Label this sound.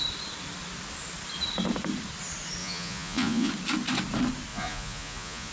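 knocks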